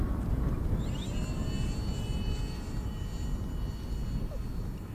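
Durafly Goblin Racer RC plane's electric motor and propeller whining high overhead, the pitch sweeping up about a second in and then holding steady. Under it is a low rumble of wind on the microphone.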